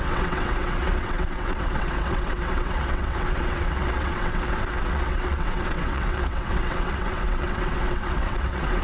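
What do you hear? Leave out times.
Steady wind rush and road noise of a moving vehicle on an action camera's microphone, with a constant low hum and no breaks.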